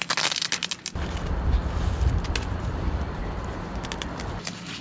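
Tent fabric being handled: a quick run of clicks and rustles, then a low rumble with scattered light ticks that eases off near the end.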